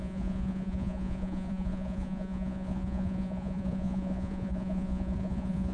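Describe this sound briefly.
Steady cabin noise inside a Boeing 737-800 taxiing: an even rumbling hum from the idling engines and air system, with a constant low drone.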